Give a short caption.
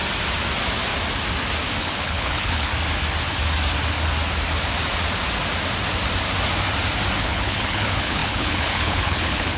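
A waterfall's steady rush of falling water.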